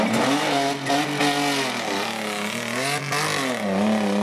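Pickup truck engine revving hard as it is driven over a dirt obstacle course, its pitch swinging up and down as the throttle is worked, dipping about a second in and again near three seconds in.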